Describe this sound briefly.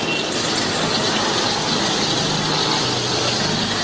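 Steady roar of a high-flame gas wok burner, with food frying in the wok, running evenly without a break.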